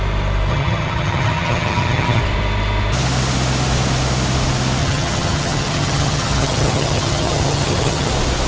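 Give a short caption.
Tractor engine running steadily.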